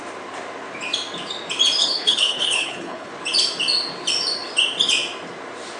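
Dry-erase marker squeaking on a whiteboard while figures are written, in two runs of short, high squeaks: one starting about half a second in and another about three seconds in.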